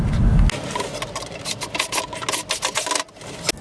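A brief low rumble, then scattered light clicks and taps from handling a wooden drawer.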